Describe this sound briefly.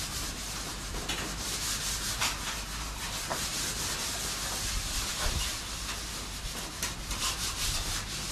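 A scouring pad scrubbed by hand over stainless steel sheet: a continuous rasping scrub made of many quick strokes, cleaning off residue left after bicarb and white vinegar.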